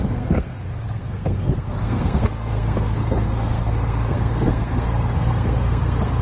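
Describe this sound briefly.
Engine and road noise of a moving vehicle heard from inside its cabin: a steady low drone.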